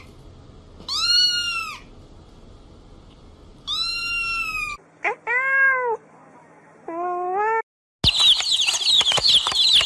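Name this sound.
cat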